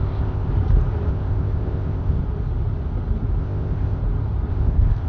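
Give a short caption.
Steady low rumble of a car driving on the road, engine and tyre noise heard from inside the cabin.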